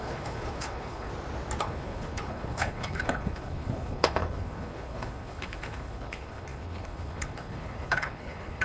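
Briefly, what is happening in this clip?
Irregular metallic clicks and taps of a socket wrench and wheel bolts as the bolts are undone on a car's front wheel.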